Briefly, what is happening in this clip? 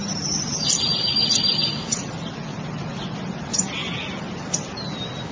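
Birds chirping.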